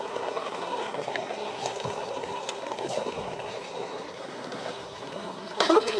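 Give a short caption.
Pot of chicken curry bubbling and sizzling as it cooks, a steady hiss with a few sharp clinks and knocks.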